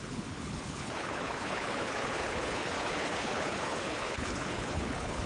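Sea surf washing over a rocky shore: a steady hiss of waves that grows a little louder about half a second in.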